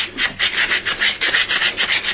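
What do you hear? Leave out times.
A hand-held sanding disc rubbed in fast back-and-forth strokes along a hammer's painted wooden handle, giving a scratchy sanding noise broken by several short pauses.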